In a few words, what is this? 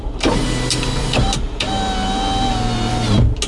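power window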